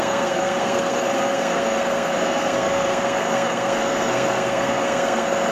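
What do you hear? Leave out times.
Bridgeport milling machine running a 10 mm end mill through a mild steel plate to cut a pocket: a steady machining drone with a constant whine, unbroken throughout.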